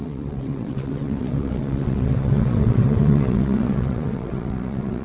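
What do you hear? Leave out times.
Custom straight razor scraping through lathered stubble around the mouth and cheek, a run of short rasping strokes.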